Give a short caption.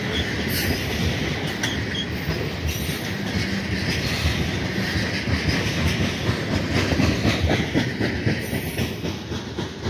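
Freight train of tank cars rolling past, wheels clicking over the rail joints.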